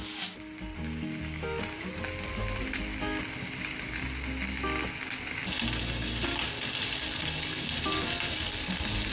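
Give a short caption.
Fish fillets frying on aluminium foil in a frying pan.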